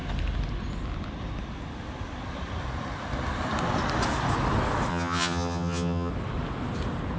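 A car passing on the street, its tyre and engine noise swelling to a peak about three and a half to four and a half seconds in and then fading, over a low steady traffic rumble.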